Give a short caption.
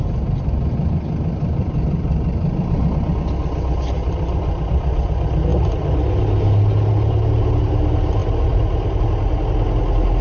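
Engine and road noise of a community route bus, heard from inside its cabin as it drives: a steady low rumble whose pitch shifts now and then.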